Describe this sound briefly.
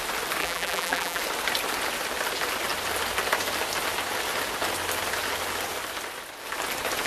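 Steady rain-like hiss with scattered light ticks.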